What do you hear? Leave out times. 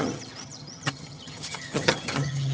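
Several sharp clicks and knocks.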